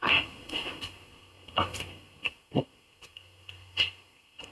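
A few sharp knocks and taps at irregular intervals, the loudest near the start and just under two seconds in, with quiet between them.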